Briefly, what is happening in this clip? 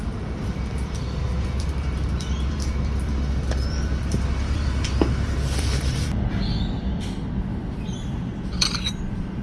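Short bird chirps over a steady low rumble, with scattered light clicks.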